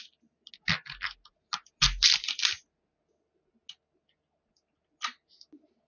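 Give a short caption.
Small neodymium magnet balls clicking and crackling as they are pressed together and snapped into place, with a plastic card scraping across the layers of balls.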